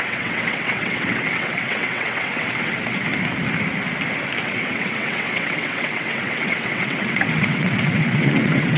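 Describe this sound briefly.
Steady rain falling at night, a continuous hiss with a few sharp drip ticks.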